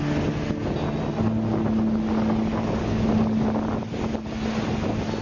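Surf breaking and washing over rocks and pebbles, a steady rush of water. A few low guitar notes ring and are held over it.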